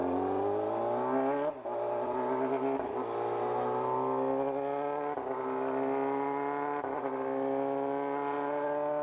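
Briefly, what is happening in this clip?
Kawasaki ZX-25R's inline-four engine, bored up to 300cc and breathing through a Toce racing exhaust, heard from on the bike.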